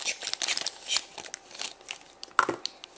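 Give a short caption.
A small clear plastic bag crinkling and crackling irregularly as it is cut with scissors and pulled open by hand.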